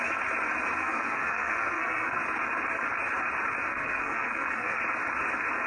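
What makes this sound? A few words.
static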